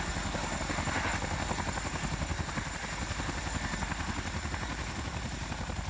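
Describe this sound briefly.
RAF Chinook's tandem rotors and twin turbine engines running close by as it hovers low and settles onto the grass: a loud, steady rotor beat with a thin high turbine whine over it.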